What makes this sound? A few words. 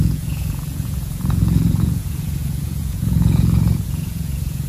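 cat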